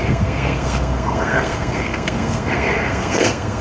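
Soft footsteps on grass and the low rumble of a handheld camera being carried, with one short louder sound about three and a half seconds in.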